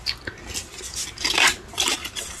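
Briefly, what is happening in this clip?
Paper crinkling and rustling in a string of short, irregular scrapes as hands handle a roll of washi tape and its paper band.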